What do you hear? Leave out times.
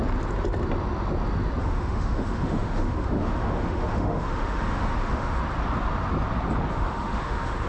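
Steady wind rushing and buffeting over the microphone of a camera on a moving bicycle.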